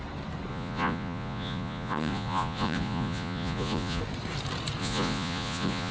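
Tortoise shells knocking together as a male mounts and shoves a female: irregular sharp clacks, about ten in all, the loudest cluster around two to three seconds in.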